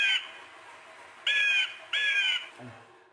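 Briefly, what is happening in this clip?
Recorded bird squawks played through a small loudspeaker by the scarecrow's sound-playback module.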